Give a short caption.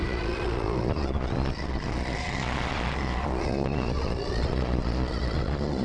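Stark VARG electric dirt bike ridden hard: a thin electric-motor whine glides up and down with the throttle under heavy wind rush on a helmet-mounted camera's microphone.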